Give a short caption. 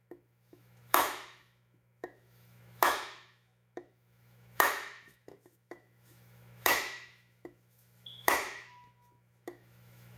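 A hammer striking a wooden block set on a pump impeller, driving the impeller down onto its keyed shaft.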